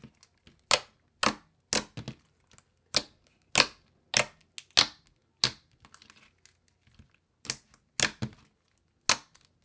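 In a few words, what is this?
slime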